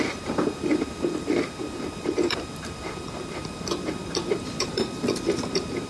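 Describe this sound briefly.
Close-miked chewing of crisp water crackers and the clicks and soft scraping of a butter knife spreading guava jam on a cracker. One sharp clink.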